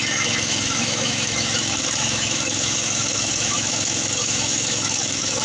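Power weeder's small engine running steadily under load as the machine churns through a wet paddy field, with a steady high hiss over it.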